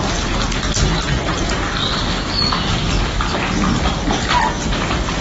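Five-week-old St Bernard puppies eating dry kibble from metal bowls: faint scattered clicks of chewing, with a few short, high, falling puppy squeaks, the loudest right at the end.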